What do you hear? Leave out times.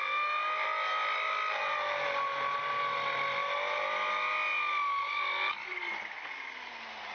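Hand-held electric circular saw ripping a board lengthwise: a loud, steady high whine that wavers slightly under load.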